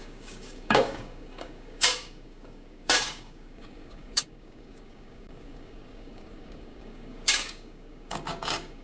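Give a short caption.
Sheet-metal air cleaner cover and filter on a Briggs & Stratton twin-cylinder mower engine knocking and clattering as they are handled and worked out of the housing.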